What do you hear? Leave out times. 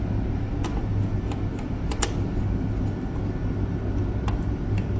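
Scattered light clicks and ticks of a small screwdriver and wire on the screw terminals of a plastic break-glass unit.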